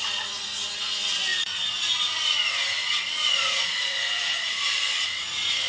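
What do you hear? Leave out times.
Stationary woodworking jointer cutting a wooden board as it is fed along the bed. The machine's whine dips in pitch as it takes each cut and rises again as it recovers.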